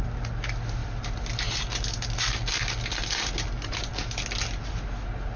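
Foil trading-card pack wrapper crinkling and tearing as it is opened, a flurry of crackly rustles from about one to three and a half seconds in, over a steady low hum.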